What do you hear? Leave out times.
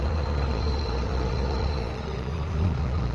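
Heavy diesel earthmoving machinery working.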